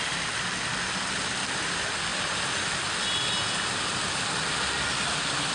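Steady rushing outdoor noise like distant road traffic, even in level, with no separate events standing out.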